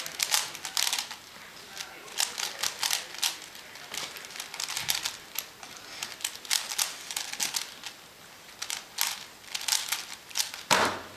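A 3x3x3 Rubik's cube being turned at speed during a speedsolve: rapid plastic clicking in quick bursts, broken by short pauses. There is a heavier thump near the end.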